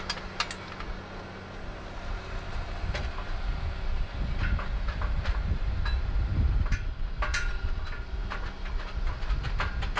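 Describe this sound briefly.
Versatile 365 tractor's engine idling steadily.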